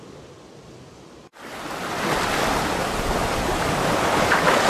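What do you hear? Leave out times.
Sea and wind rushing past a sailing yacht under way on open ocean.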